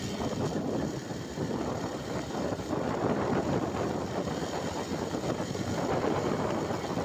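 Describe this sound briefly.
Wind rushing over the microphone on a moving motorcycle, with engine and road noise underneath.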